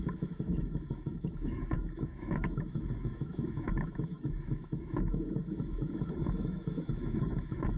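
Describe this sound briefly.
Choppy water slapping against the hull of a small drifting boat, with gusty wind on the microphone and a few sharp knocks.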